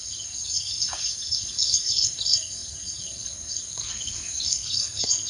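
Birds chirping in quick runs of repeated high notes, with a few short knocks and rustles from movement close by.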